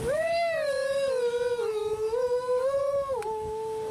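A voice singing one long, high held note that swoops up at the start, wavers, and steps down slightly about three and a half seconds in, still held.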